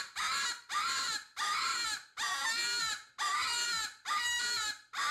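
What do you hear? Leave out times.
Rabbit distress cries blown on a double-reed coon squaller predator call.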